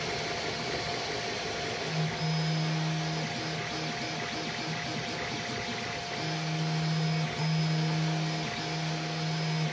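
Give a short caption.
Prusa i3 3D printer printing.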